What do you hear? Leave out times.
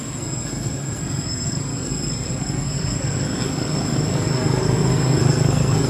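Insects calling steadily outdoors as two unbroken high-pitched tones.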